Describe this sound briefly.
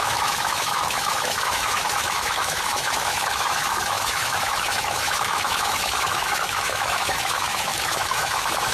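Water gushing steadily from a pipe into a full plastic basin and splashing over its rim onto a tiled floor.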